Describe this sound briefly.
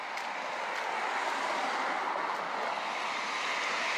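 Street traffic noise: passing cars swelling and fading, with a few faint clicks.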